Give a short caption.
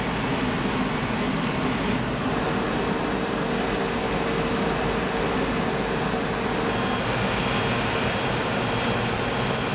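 Grinding wheel running with a stainless-steel scissor blade held against it for sharpening: a loud, steady rushing noise over a low hum.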